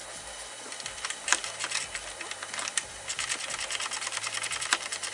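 Ratchet wrench clicking as it tightens the bolt on the 12V battery's hold-down clamp. The clicks are scattered at first, then run fast and even from a little past halfway.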